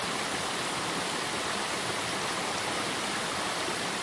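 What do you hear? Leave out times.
Steady rush of running water.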